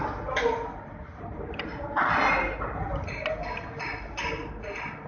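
Hex key and 14 mm ring spanner clinking against the rocker arm and its adjusting screw and locknut while the valve clearance is set. One louder metallic clank with a brief ring comes about two seconds in.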